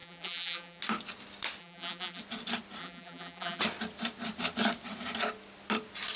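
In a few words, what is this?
electrical arc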